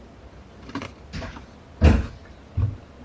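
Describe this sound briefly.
Scattered soft knocks and rustles.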